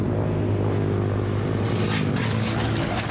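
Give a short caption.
Motor vehicle engines running on the road, one bending up and down in pitch as it passes, over a steady low rush of noise.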